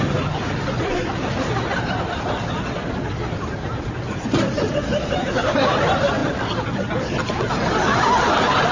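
Audience laughing off and on, swelling again near the end, with a single sharp knock about four seconds in.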